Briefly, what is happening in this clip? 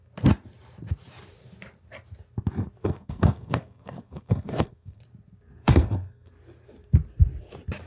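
A large cardboard package being torn open by hand.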